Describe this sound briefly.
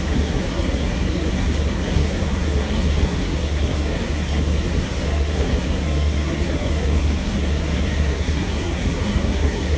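Steady low rumble heard inside a Sydney Trains K set double-deck electric train carriage running at speed, with no break or change.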